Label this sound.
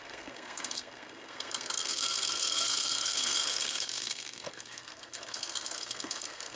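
coffee beans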